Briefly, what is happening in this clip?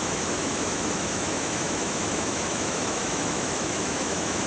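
Canyon waterfall pouring into a rock pool: a steady, even rush of falling water.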